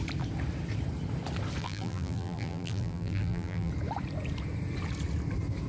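Shallow water sloshing and splashing as someone wades through flooded grass and hauls in a cast net, with scattered small clicks over a steady low rumble.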